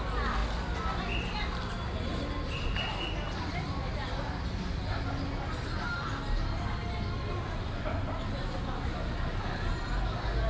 營盛黃昏市場, Guishan Dist. - evening market
Traditional market, traffic sound